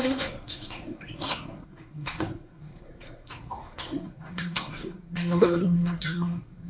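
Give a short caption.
Close-up wet eating sounds: chewing clicks and lip smacks throughout.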